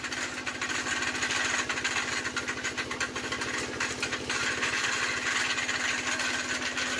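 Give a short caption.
Diesel engine running steadily, driving a belt-driven sugarcane roller mill (trapiche) as cane stalks are fed through and crushed.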